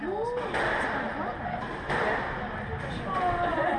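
Squash ball hit by rackets and smacking off the court walls during a rally, two sharp loud hits about a second apart with the court ringing after each.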